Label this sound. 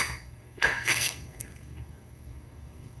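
craft tool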